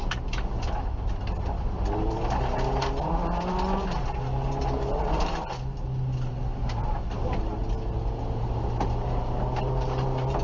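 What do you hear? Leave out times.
Nissan Micra rally car's engine heard from inside the cabin at full stage pace, revving up and dropping back again and again as it changes gear, over a constant rumble of road and tyre noise.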